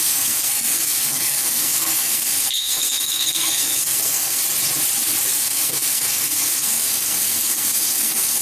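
Bathroom sink tap running steadily, with a short clink about two and a half seconds in.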